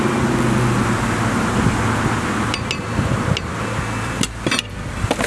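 Rubber riding-mower tire being worked by hand back onto its steel rim over a new inner tube. Several sharp knocks and clicks come in the second half as the tire is handled and its bead is pushed into place, over a steady low hum in the first half.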